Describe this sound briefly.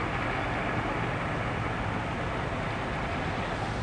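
Steady outdoor background noise: a low engine hum, as from idling outboard motors, under a faint murmur of distant voices.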